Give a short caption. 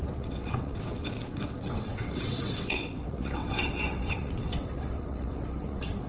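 Forks and a knife clinking and scraping against ceramic plates as food is cut and picked up, in scattered small clicks.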